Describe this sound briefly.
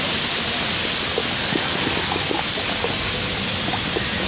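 Outdoor ambience at a reed-fringed pond.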